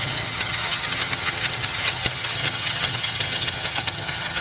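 Electric arc welding on a rusty steel plate: the arc crackles and sizzles steadily over a low, even hum.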